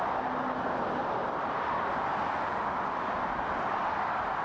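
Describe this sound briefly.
Steady motorway traffic noise: the tyre and engine rush of lorries and cars passing at speed.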